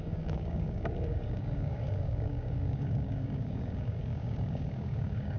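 Wind buffeting the microphone of a camera on a moving bicycle, a steady heavy rumble, mixed with road traffic noise and a few small clicks and rattles.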